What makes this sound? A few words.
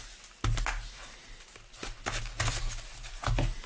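shrink wrap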